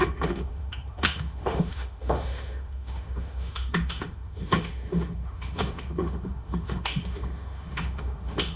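Ratchet wrench clicking in irregular runs of short, sharp clicks as it works the retaining bolt out of the bottom of a motorcycle fork leg.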